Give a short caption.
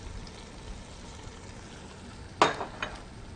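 Butter chicken gravy simmering softly in a stainless steel pot, a low steady bubbling hiss.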